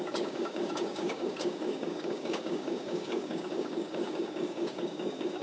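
SMG PlanoMatic P928 track paver running, a steady fast mechanical chatter with a few faint clicks.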